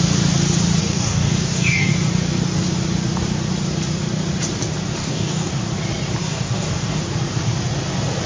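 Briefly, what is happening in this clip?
Steady low engine hum of an idling motor.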